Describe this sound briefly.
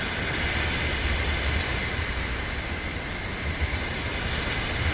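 Small waves washing onto a sandy beach, a steady hiss of surf, with gusty wind rumbling on the microphone.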